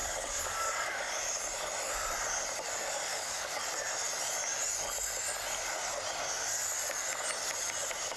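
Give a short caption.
Steady hiss of a propane gas burner flame under a pot of soup.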